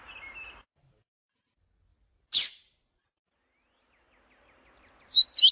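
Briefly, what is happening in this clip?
Double-collared seedeater (coleiro) singing.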